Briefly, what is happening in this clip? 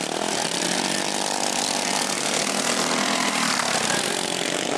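Racing lawnmower engines running hard, their pitch rising and falling again and again as the mowers accelerate and back off around the dirt track.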